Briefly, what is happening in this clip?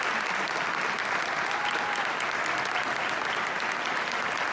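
A large audience applauding steadily.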